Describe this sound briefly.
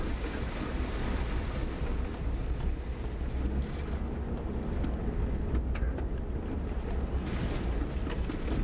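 Suzuki Jimny heard from inside the cab, driving slowly along a rutted dirt track. Its engine and tyres make a steady low drone, with scattered knocks and rattles as it bumps over the ruts.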